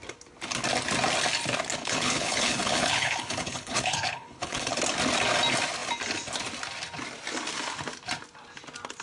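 Nacho corn chips poured from their bag into a glass chopper bowl: a dense crackling rattle of chips landing on the glass, with the bag rustling. It comes in two pours, then a few softer crackles near the end as the chips are pressed down into the bowl.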